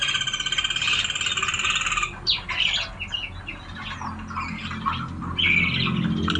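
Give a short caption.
Mixed chorus of caged songbirds in an aviary.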